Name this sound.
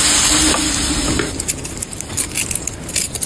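sand casting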